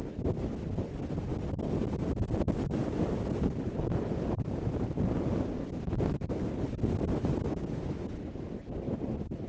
Tai Mo Shan is the highest point in Hong Kong with 957m height, having a sharp peak and steep cliffs around. The mountain has resistant to weathering and erosion as it is formed of volcanic rocks. You can hear nothing but wind on the cloudy windy day.
大帽山957米，是香港最高的山，山形尖錐，四面陡峭，屬火成巖地質，具有一定抗風化侵蝕能力。大霧大風之日，除了風聲甚麼也聽不到。
#Heavy wind, #Wind
香港 Hong Kong, China 中国, 20 October 2018, ~13:00